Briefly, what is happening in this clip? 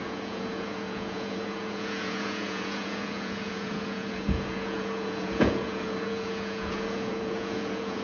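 Household vacuum cleaner running steadily as its hose and wand are worked behind a sofa. Several sharp knocks break in.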